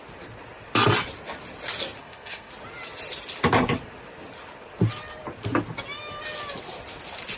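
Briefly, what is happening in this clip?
A knife chopping through raw chicken on a wooden board, making sharp knocks at irregular intervals.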